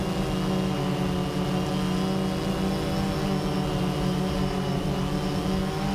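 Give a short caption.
DJI Phantom 2 quadcopter's four electric motors and propellers, heard from the GoPro mounted on the drone in flight: a steady buzzing hum made of several tones that drift slightly in pitch as the motors adjust speed.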